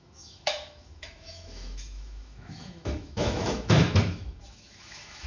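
Dishes and cutlery clattering as food is served: a sharp clink about half a second in, then a louder rattle and knock of plates and utensils near the middle.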